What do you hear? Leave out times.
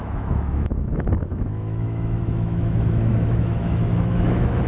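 Honda PCX 125 scooter's single-cylinder four-stroke engine running as the scooter rides on.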